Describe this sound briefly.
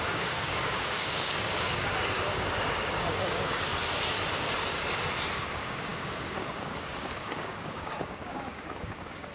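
A train passing on the railway beside the road.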